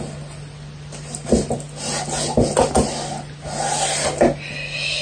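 Hands rubbing and pressing on a cardboard box's panels, faintly, with a few soft knocks as it is handled, over a steady low hum.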